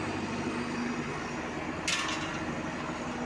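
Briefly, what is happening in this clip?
Tandem road roller's engine running steadily.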